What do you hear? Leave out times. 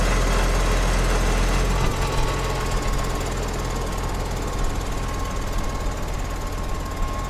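Tractor diesel engine running at a steady, even speed.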